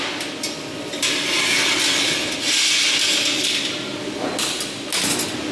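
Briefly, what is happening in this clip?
Sharp knocks and clinks of hard objects over a steady hum.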